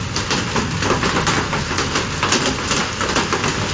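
Irregular light clicks and taps, a few a second, from a wooden tankard and a brush being picked up and handled on a workbench.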